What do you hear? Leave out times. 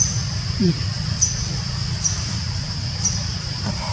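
Outdoor background sound.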